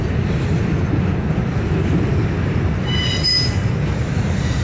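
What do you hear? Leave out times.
Double-stack intermodal freight train rolling past, with a steady low rumble of wheels on rail.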